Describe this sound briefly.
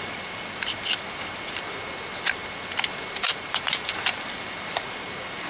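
Screwdriver turning small screws in a plastic switch housing.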